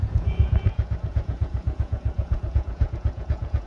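Honda Wave 110's four-stroke single-cylinder engine idling, heard close at the muffler outlet as an even, quiet exhaust putter.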